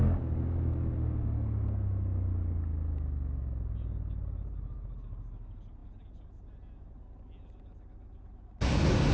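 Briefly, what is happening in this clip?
Honda motorcycle engine and road noise as heard by the rider, muffled and low.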